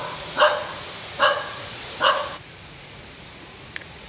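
A dog barking four times, evenly spaced about three-quarters of a second apart, each bark short and loud.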